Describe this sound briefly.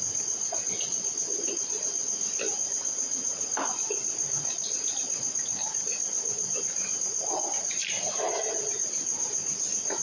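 Steady high-pitched trill of a cricket, pulsing rapidly and evenly, with scattered soft chewing and mouth clicks from someone eating a sandwich.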